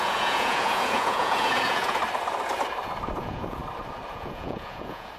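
Tejas Express coaches running past at speed, a loud rush of wheels on rail, then the last coach moving away, its wheels clattering over the rail joints and fading.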